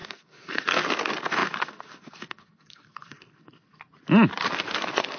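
Plastic packet of beef jerky crinkling and crackling as it is opened and handled, in two spells with a short pause between. A brief pitched vocal sound rises and falls just before the second spell.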